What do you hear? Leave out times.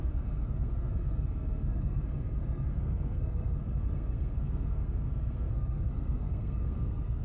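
Steady cabin noise inside a minivan: the engine running and the climate-control fan blowing, with a faint steady whine. No distinct thud is heard.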